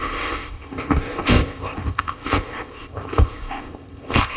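A handful of short, sharp knocks and clicks from kitchen items being handled, the loudest near the end.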